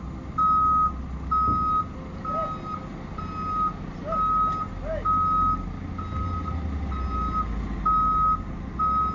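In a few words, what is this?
backhoe loader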